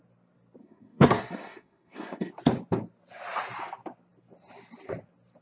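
Hard plastic rolling tool box being handled: a loud thump about a second in, then scraping and sharp clicks of plastic as the box is moved and its lid pressed down.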